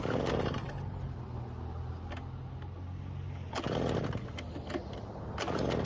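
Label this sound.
pull starter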